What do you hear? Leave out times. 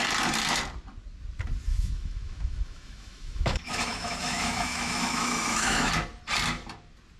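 Cordless drill running in four short bursts.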